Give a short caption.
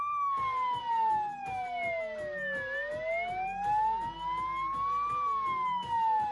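Fire truck siren sounding a slow wail.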